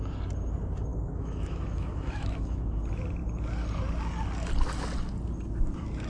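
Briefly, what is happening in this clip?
A hooked redfish splashing and swirling at the surface beside a flats boat, over a steady low hum and light water noise.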